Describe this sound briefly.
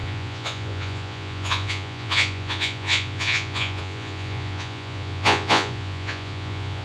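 A steel spoon clinking and scraping against a steel mixer-grinder jar and tapping on the kadhai while garlic and chilli paste is spooned out.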